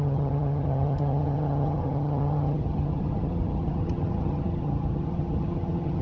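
Holden Commodore Motorsport Edition's 6.2-litre V8 engine running hard at steady high revs under load, with a small step down in pitch about halfway through.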